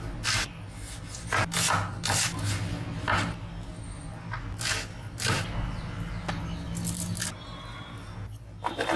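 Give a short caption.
Kitchen knife chopping green chilli on a wooden cutting board: single sharp knocks at irregular intervals.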